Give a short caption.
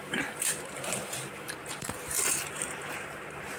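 Scattered light clicks, taps and crunches from crisp golgappa puris and steel bowls and plates being handled while eating, over a faint steady hum.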